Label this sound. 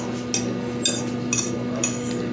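fork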